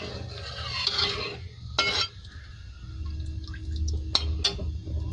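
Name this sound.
spatula stirring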